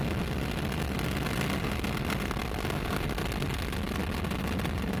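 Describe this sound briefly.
Ariane 5 rocket lifting off.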